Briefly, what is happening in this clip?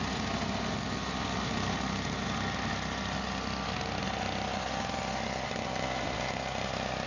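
Snow blower's small engine running steadily as the remote-controlled rig clears snow.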